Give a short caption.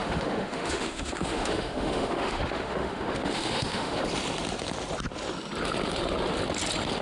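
Footsteps crunching through dry leaf litter and brush, with twigs snapping and branches and vines scraping past, in a steady run of crackles and sharp snaps.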